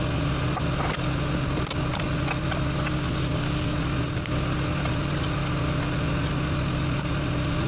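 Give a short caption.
Portable generator engine running steadily, with sharp clicks and knocks now and then as weatherboards are pried off a wall.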